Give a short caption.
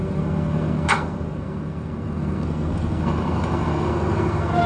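Excavator diesel engine running steadily under load, heard from inside the cab.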